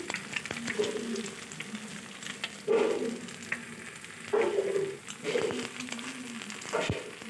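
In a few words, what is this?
frying egg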